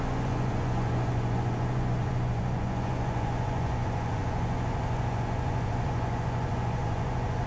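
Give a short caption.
Piper Warrior's four-cylinder Lycoming engine and propeller running steadily, a constant deep hum heard from inside the cabin.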